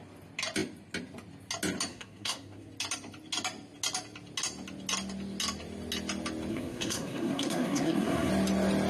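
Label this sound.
wrench and bolts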